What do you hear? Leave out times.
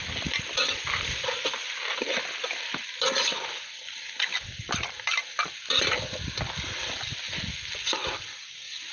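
Snake meat and vegetables frying in an aluminium pot, with a steady sizzle, while a metal spatula and spoon stir and toss them, clinking and scraping against the pot's sides.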